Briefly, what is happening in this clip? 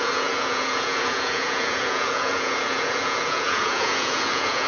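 Handheld hair dryer switched on and running steadily, a constant rush of blown air with a faint even whine underneath.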